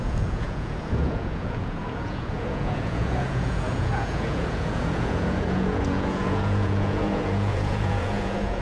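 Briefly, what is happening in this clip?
Town street ambience of road traffic.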